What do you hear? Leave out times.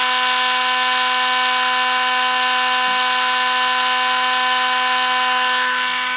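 Dremel rotary tool with a burr bit, running at high speed as it burrs out a hole in the plywood bulkhead.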